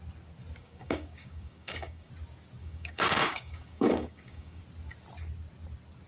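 Wooden colour pencils being handled as one is picked out of the set: a few light clicks, then two louder rattling clatters about three and four seconds in.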